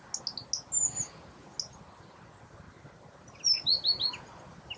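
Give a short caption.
Small birds chirping: short, scattered high chirps and quick slurred notes over a near-silent background.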